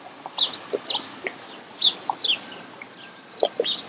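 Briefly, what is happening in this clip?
Birds calling.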